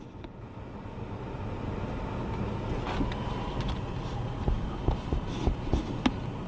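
Steady low rumble of a running vehicle that fades in, with a few scattered knocks and clicks in the middle.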